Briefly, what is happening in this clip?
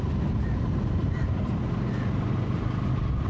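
Motorcycle riding along a road: a steady engine hum under a heavy, uneven rumble of wind on the microphone.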